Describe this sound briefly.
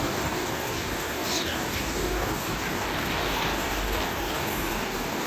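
Steady hiss of falling rain.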